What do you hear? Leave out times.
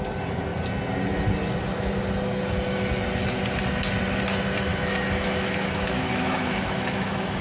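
Diesel engine of a Cat compact track loader running steadily as it works a tree over with its grapple.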